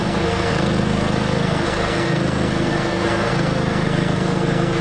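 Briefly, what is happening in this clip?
Bridgeport milling machine running under load as its spinning friction stir welding tool churns through two stacked aluminum plates. A steady, loud machine drone.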